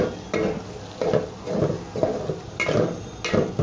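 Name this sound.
spatula stirring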